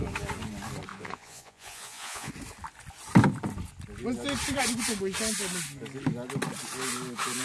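A stiff brush scrubbing concentrate off a plastic gold pan over a plastic wash tub, a rough scraping hiss, with a single sharp knock about three and a half seconds in.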